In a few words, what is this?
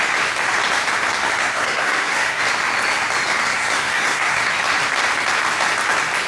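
applause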